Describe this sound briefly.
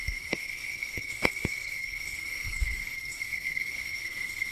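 Insects singing, a steady unbroken high-pitched drone.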